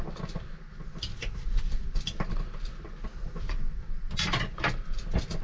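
A metal knife and fork scraping and clicking against a plate in irregular strokes while mixing shredded cooked chicken. The sharpest scrapes come about four to four and a half seconds in.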